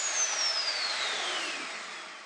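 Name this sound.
miter saw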